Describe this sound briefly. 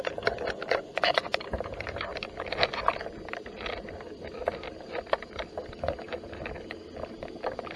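Underwater sound picked up by a camera sitting inside a crab pot on the seabed.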